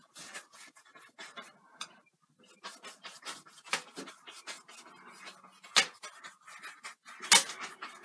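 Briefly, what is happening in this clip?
Paintbrush brushing and dabbing on a canvas in quick, short, scratchy strokes.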